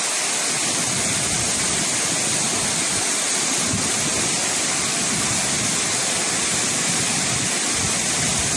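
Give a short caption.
Steady rush of a waterfall, an even hiss with no breaks.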